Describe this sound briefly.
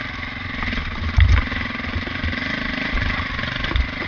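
Dirt bike engine running as the bike is ridden up a rough singletrack, its pitch rising and falling with the throttle. Frequent short thumps and knocks come through as the bike bounces over roots and ruts.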